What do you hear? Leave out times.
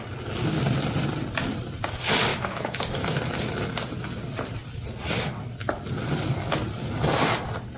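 Hands squeezing and crumbling dry powdery blocks mixed with cornstarch and confetti. The sound is a steady gritty, crunchy crackle with irregular louder crunches each time a handful is squeezed.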